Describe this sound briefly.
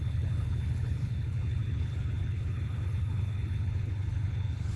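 Freight train of open-top hopper cars rolling past at close range: a steady low rumble of steel wheels on rail.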